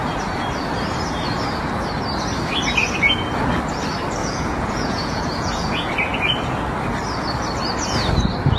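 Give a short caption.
Small birds chirping in short, scattered calls over a steady outdoor background hiss.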